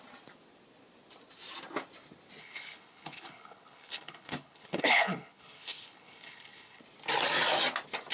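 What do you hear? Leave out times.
Paper being handled on a tabletop: light rustles of scrapbook paper and a couple of sharp knocks as a tearing ruler is set down.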